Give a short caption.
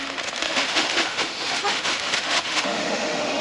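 Charcoal briquettes clattering and tumbling into a park grill's firebox in a rapid run of clicks.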